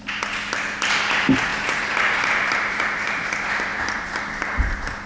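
Audience applauding, starting about half a second in and thinning out toward the end, with one dull thump about one and a half seconds in.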